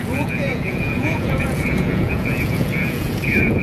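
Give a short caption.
Boat engine running steadily, with wind on the microphone and muffled voices of the crew.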